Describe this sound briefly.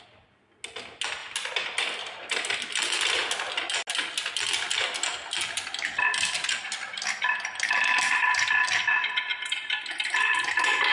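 Many marbles rolling and clacking down wooden marble-run tracks. A loud clack opens it and a few scattered clicks follow.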